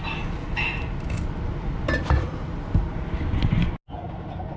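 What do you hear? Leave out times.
A cleaver working fish on a wooden cutting board: clinks and sharp knocks of the steel blade against the board.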